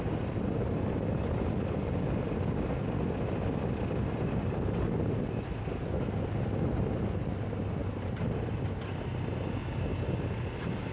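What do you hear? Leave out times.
Suzuki GS500F's parallel-twin engine running on the road, mixed with wind noise on a helmet chin-mounted camera.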